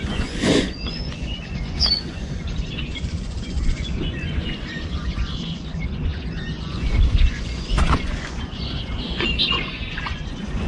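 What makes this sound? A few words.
bird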